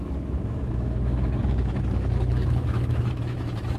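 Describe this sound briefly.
Triple Mercury Racing 1350 inboard engines of a Fountain 47 Lightning running together at low speed: a steady deep rumble that swells and eases slightly now and then.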